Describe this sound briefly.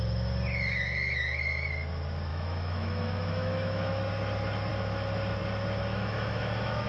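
1964 Chevrolet C10 pickup doing a burnout in place, its engine held at high revs while the rear tyres spin and smoke. Engine pitch climbs slowly.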